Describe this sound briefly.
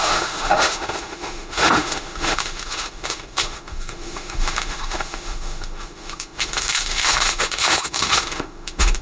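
Trading card packs being handled and torn open: wrappers crinkling and tearing.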